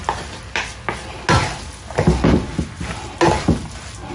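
Wooden spatula scraping and knocking against a nonstick pan while chopped meat is stirred and tossed, in irregular strokes of one to three a second.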